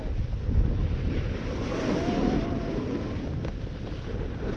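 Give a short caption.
Snowboard sliding down a groomed slope, its edges scraping and hissing over the snow in swells that rise and fall with each turn, under wind rushing across the camera's microphone.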